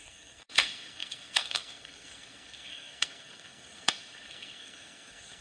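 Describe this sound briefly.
Dry sticks being snapped by hand: about nine sharp, loud cracks spread through the stretch, some in quick pairs, over the steady rush of stream water.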